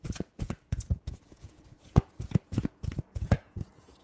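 Tarot and oracle cards being handled and laid down on a glass tabletop: an irregular run of sharp clicks and taps, the loudest in the middle of the stretch.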